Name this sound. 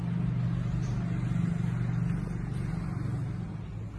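vehicle engine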